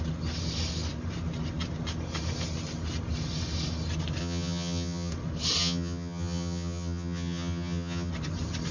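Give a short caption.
A cloth rubbing polishing compound by hand over a guitar pickguard: repeated swishing strokes over a steady low hum.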